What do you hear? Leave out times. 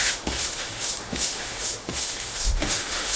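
Sticky, high-hydration (75%) pizza dough being kneaded by hand, folded open and closed against the counter.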